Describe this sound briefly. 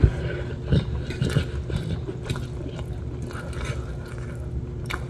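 A person chewing a mouthful of noodles, faint, with many short sharp clicks and smacks scattered through the chewing.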